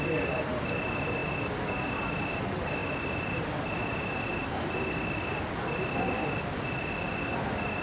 Molini di Triora IM, Italien - Molini di Triora, Via Case Soprane - At night
[Hi-MD-recorder Sony MZ-NH900, Beyerdynamic MCE 82]
29 August 2015, 22:38